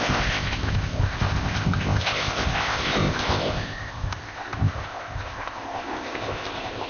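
Small Baltic Sea waves lapping and washing at the shoreline over sand and stones, swelling and easing, with wind rumbling on the microphone.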